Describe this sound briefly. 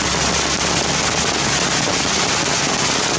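Heavy rain pouring steadily onto forest leaves and branches: a dense, even hiss.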